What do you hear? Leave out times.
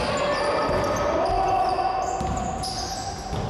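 Several voices shouting and calling out, ringing in a large sports hall, with a basketball bouncing on the court now and then.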